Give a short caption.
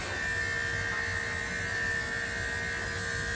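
Corded electric dog clipper running at a constant buzz with a high steady whine, its blade cutting through a poodle's curly coat on the muzzle.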